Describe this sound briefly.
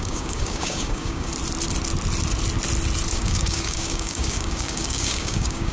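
Rustling and crinkling of paper wrapping and cardboard with many scattered small clicks and taps, as a light bulb is lifted out of its box insert, over a faint steady hum.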